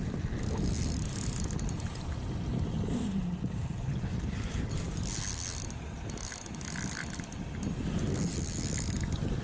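Wind buffeting the microphone, with a spinning fishing reel squeaking and grinding in several short spells as it is worked against a big redfish. The squeak comes from a reel strained by the fight.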